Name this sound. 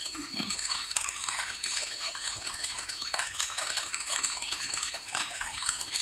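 hands in soil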